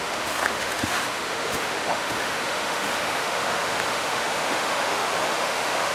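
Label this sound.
stream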